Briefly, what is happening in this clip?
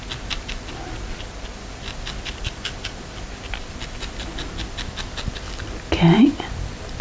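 A felting needle stabbing again and again into wool, giving faint, irregular crisp pokes and ticks.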